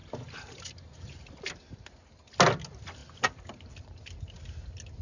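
Wet cast net being shaken out over a sack in an aluminium jon boat: water trickling from the mesh with scattered clicks, and two sharp knocks against the metal hull near the middle, the first the louder.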